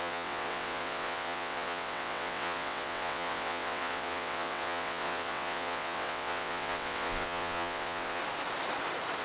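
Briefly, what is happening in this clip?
Steady rain falling, an even hiss.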